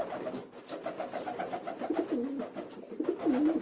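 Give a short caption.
A flock of domestic pigeons cooing, with many coos overlapping.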